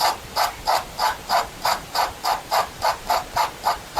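Ink brush scratching on paper in quick, short strokes, about three a second, as hair is hatched in.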